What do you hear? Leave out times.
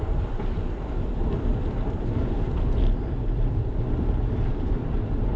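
Wind rushing over a GoPro's microphone on a moving bicycle, a steady low rumble.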